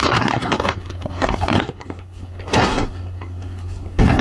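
Clear plastic parts bags crinkling and rustling as they are handled, in irregular bursts, with a quieter stretch in the middle.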